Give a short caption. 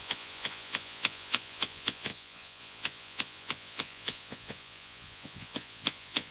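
Machete tapping bamboo stakes down into sandy ground.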